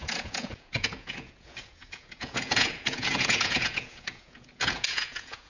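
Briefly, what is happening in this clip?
Quick ratchet clicking in long runs from a socket wrench on the wheel's lug nuts and the scissor jack's ratcheting crank handle.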